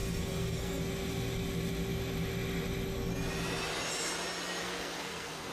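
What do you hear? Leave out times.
CNC turning lathe running, the spindle and cutting giving a steady machine whine as a turning insert cuts a spinning metal part.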